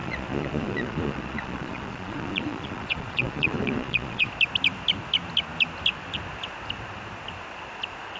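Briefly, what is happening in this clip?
Ospreys calling.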